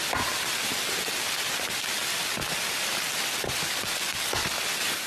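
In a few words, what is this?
rain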